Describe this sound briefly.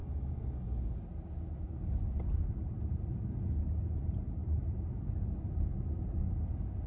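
A car being driven, a steady low rumble of engine and road noise, with a few light ticks.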